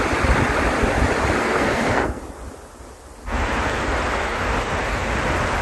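Steady rushing outdoor noise, mostly wind buffeting the microphone, with a deep rumble. It drops away for about a second midway, then returns at the same level.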